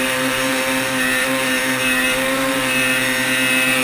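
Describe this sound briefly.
Ski-Doo XP 500SS snowmobile's two-stroke twin engine running at low revs.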